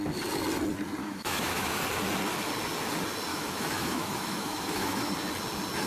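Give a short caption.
Hollow-chisel mortising machine cutting a mortise in a wooden rail.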